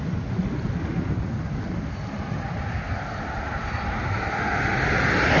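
Wind buffeting the microphone, with a vehicle passing close by on the road, its tyre and engine noise swelling and loudest near the end.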